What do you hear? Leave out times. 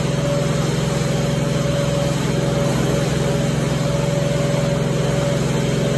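Carpet-cleaning extraction machine running steadily as its wand is worked over wet tile floor: a constant drone with a steady whine over it.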